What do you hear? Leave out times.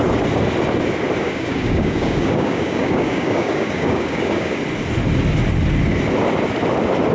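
Wind buffeting the microphone.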